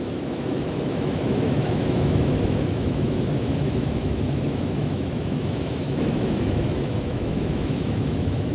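Steady rush of sea surf washing against the rocks below, mixed with wind on the microphone, swelling slightly about one and a half seconds in.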